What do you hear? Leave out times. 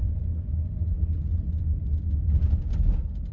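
Steady low road and engine rumble heard from inside the cabin of a Hyundai Starex camper van driving slowly.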